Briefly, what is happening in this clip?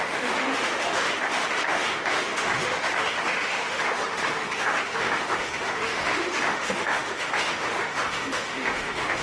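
Audience applauding.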